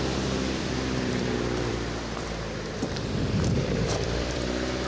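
A car driving past on a wet, slushy road: a steady engine hum over the hiss of tyres through slush, a little louder just past the middle as it goes by.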